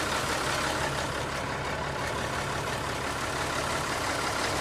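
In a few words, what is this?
truck engine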